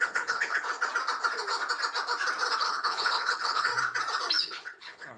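Chukar partridges calling in a fast, continuous chatter of repeated notes, with a brief lull about four and a half seconds in.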